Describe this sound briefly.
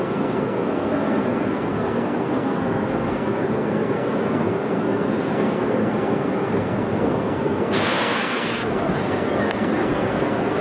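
Busy railway station concourse ambience: a steady wash of crowd chatter and station noise.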